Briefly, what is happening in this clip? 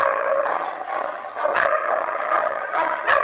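Many shelter dogs in their enclosures barking at once, a dense overlapping chorus of barks and yips.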